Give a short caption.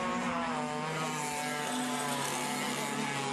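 Several racing kart engines running together, revving with the pitch of each rising and falling over and over as the karts accelerate and slow.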